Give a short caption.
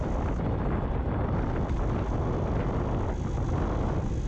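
Heavy wind rumble on the microphone of a camera riding along a road, with the moving vehicle's road noise underneath, steady throughout.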